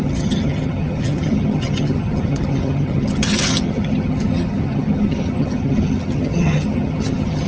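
Steady low rumble of a parked vehicle's engine idling, heard inside the cabin. Faint chewing can be heard over it, with a short rustle about three seconds in.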